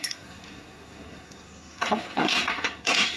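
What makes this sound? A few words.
metal parts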